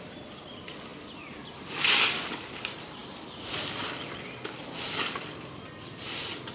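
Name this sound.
rustling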